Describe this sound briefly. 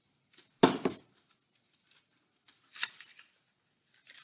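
Construction paper rustling and crinkling as paper hearts are handled and pressed onto a folded paper strip.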